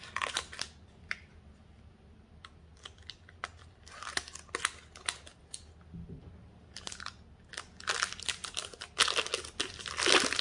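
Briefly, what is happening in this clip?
Thin plastic wrapping crinkling and tearing as it is peeled off pieces of slime by hand.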